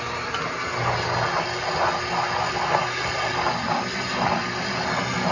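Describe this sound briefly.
Countertop blender with a glass jar running steadily, its motor whirring as it churns a watery mixture of chili powder, onion, garlic and chipotle peppers into enchilada sauce.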